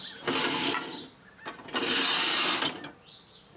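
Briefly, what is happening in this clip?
Metal clicks, taps and scrapes of bolts, nuts and a spanner being handled and fitted to the steel bed of a GMC ML100 wood lathe, bolting its two halves together.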